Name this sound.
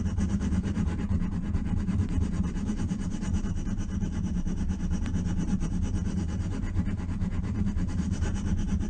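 file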